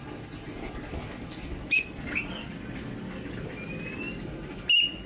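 Javan myna giving two short, sharp squeaky calls, about one and a half and four and a half seconds in, with a softer note just after the first and a thin rising whistle before the second.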